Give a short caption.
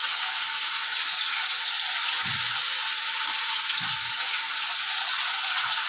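Fish pieces in gram-flour batter deep-frying in hot oil in a kadai: a steady sizzle, with a few light knocks now and then.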